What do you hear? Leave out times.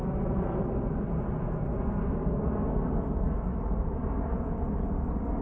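Jet engines of a Frontier Airbus twin-engine airliner climbing away after takeoff: a steady, loud rumble with a deep low end.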